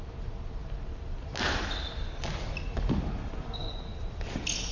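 A goalball, the bell-filled ball, strikes the court with one sharp knock about one and a half seconds in, followed by several softer thuds as it bounces and is played, with brief jingles from its bells.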